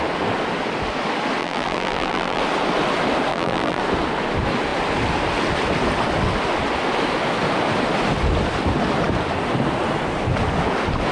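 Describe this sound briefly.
Rushing river water, a steady loud wash that swells now and then, with wind buffeting the microphone.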